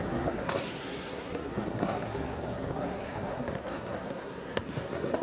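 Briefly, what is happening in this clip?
Skateboard wheels rolling over a skatepark ramp: a steady rumble broken by several sharp clacks of the board.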